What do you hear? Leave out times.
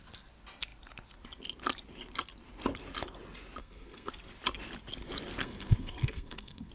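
A person chewing food close to the microphone, with irregular crunches and wet mouth clicks.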